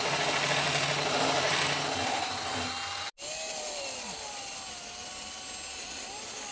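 Handheld power tool whirring as it grinds at engine surfaces, throwing debris into the engine. It runs in two stretches split by a sudden break. The second starts loudest, then fades slowly as its pitch sags.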